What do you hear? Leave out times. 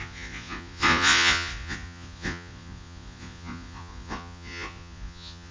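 Aluminium snap frame and LED light panel knocking and clicking against each other and the table as they are handled and fitted together. Scattered light clicks.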